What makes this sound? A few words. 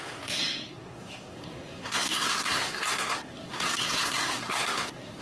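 cocktail shaker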